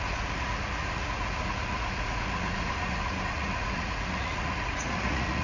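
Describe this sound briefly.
Kenworth T360 tow truck's diesel engine running steadily while it powers the winch pulling a crashed Isuzu truck up onto its tilt tray, with a steady whine above the engine.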